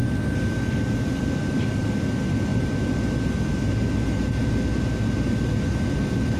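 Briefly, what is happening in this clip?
Steady roar of a Boeing 737-700's CFM56-7B jet engines and rushing air, heard from inside the passenger cabin during descent, with a steady high whine running through it.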